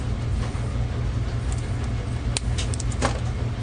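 A steady low hum throughout, with a few short crackles and a brief rasp about three seconds in from a piece of adhesive tape being pulled off and handled.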